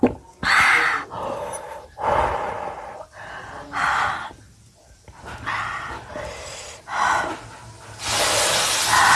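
A woman breathing hard through an open mouth, a string of gasping breaths in and out with a longer one near the end, her reaction to the burn of very hot chilli noodles.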